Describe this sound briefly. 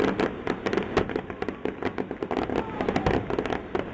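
Fireworks display.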